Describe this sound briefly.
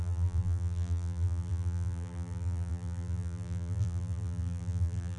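A steady low rumble, with a few faint ticks over it.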